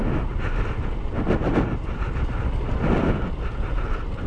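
Honda CG 160 Start's single-cylinder four-stroke engine running as the motorcycle rides along a street, with steady wind rumble on the microphone.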